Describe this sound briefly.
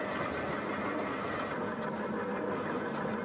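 Steady mechanical din of hot-forging shop machinery running.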